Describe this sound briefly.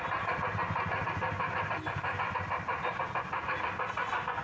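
Steam locomotive sound: steady chuffing at a fast, even beat, with hissing steam.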